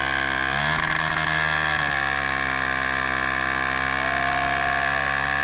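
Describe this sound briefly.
Honda XR250 Tornado single-cylinder four-stroke dirt bike with an aftermarket Belparts exhaust. It is first ridden with the revs rising and falling, over scattered clicks and crackles.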